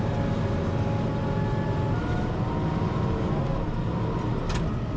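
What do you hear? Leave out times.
Kubota M5-091 tractor's four-cylinder turbo diesel engine running steadily, heard from inside the cab as the tractor drives.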